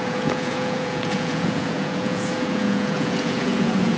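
Strong thunderstorm wind blowing, a steady rush of noise, with a faint steady hum underneath and one short click about a second in.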